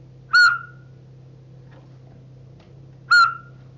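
Two short, loud blasts on a whistle, about three seconds apart.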